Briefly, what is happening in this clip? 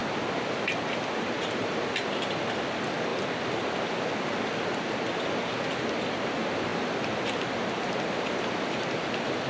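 A steady, even rushing noise.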